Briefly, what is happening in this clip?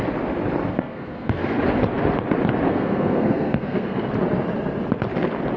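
Aerial firework shells bursting in a display: many sharp bangs over continuous crackling.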